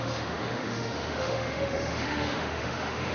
Rue Lafayette, Toulouse, France - Toulouse Street
Ambience street
Captation : ZOOMH4n